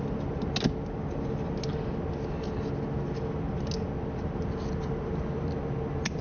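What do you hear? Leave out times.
Sharp plastic clicks and snaps from hands prying a plastic cover off a wiring connector and working the corrugated plastic wire loom on a suspension harness, over a steady mechanical hum.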